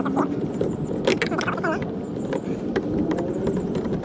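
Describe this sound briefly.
Scattered light clicks and taps of small hardware being handled: a set screw backed out of a paddle board's fin box and the fin worked into place, over a steady background hiss.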